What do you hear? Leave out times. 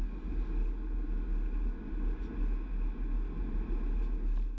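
Steady low rumble of road and engine noise from an Astra Mk6 GTC driving at a constant pace.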